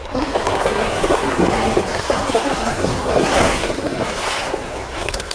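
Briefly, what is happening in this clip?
Uneven sloshing and splashing of river water as a person and a dog wade and swim through the shallows along the bank.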